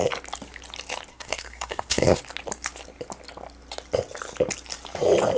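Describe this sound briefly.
Two French bulldogs chewing watermelon close to a microphone.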